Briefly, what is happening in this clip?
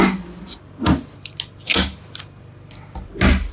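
Sheets of small magnetic balls sliding and rasping across a tabletop, with sharp clicks as the sheets snap against each other.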